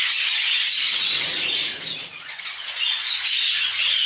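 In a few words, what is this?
budgerigar flock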